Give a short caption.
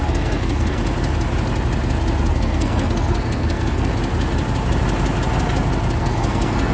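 Heavy diesel engines of a hydraulic excavator and a Hino dump truck running steadily while soil is loaded.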